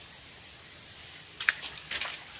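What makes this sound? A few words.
clicks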